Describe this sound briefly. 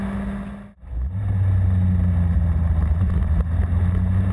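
Honda CBR600 inline-four engine pulling a motorcycle along at road speed, over a steady rush of wind.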